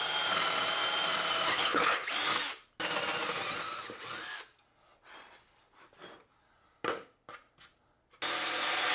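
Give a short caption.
Ryobi cordless drill boring holes through a plywood panel.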